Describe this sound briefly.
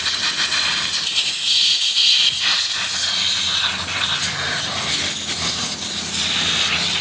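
Compressed-air blow gun hissing steadily as its jet blasts dust out of a deeply carved wooden panel, the hiss swelling and easing as the nozzle moves over the carving.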